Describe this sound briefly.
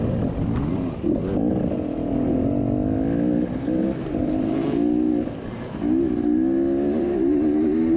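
Enduro dirt bike engine heard from on the bike, revving up and down again and again as it is ridden along a dirt trail.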